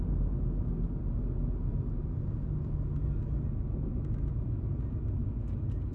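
Steady low rumble of a running car heard from inside the cabin, with a few light clicks near the end.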